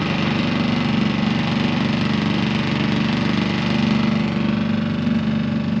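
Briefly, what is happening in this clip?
Small dinghy outboard motor running steadily, pushing the dinghy across the harbour at a constant speed.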